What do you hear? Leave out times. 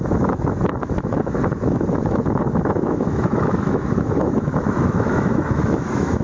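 Wind buffeting the microphone: a loud, steady rumble with no let-up.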